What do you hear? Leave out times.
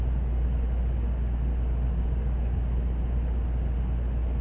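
Interior running noise of an N700A Shinkansen Green car in motion: a steady low hum and rumble with the rolling noise of the wheels, holding even throughout.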